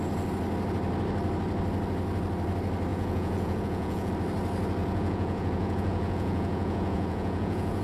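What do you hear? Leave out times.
Diesel engine of an EMD locomotive built as a GP35, running loud and steady, heard from inside its cab while the train is moving.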